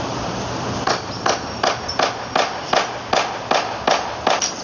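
Hammer blows: about ten sharp strikes in an even, quick rhythm of nearly three a second, starting about a second in.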